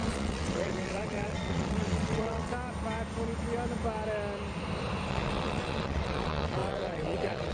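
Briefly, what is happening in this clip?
Amtrak passenger cars rolling past.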